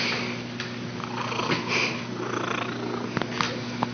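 Domestic cat purring faintly close to the microphone, with soft rustling and two light clicks near the end.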